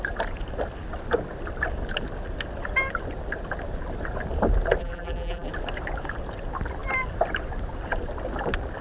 Galatas, Crete, underwater
hydrophone in the bay
Galatas, Greece, 2 May 2019